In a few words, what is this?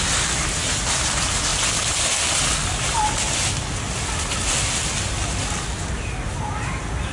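leaves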